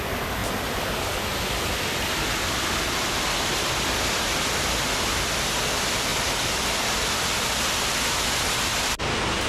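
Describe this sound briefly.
Small waterfall splashing into a shallow rocky river pool: a steady rush of falling water.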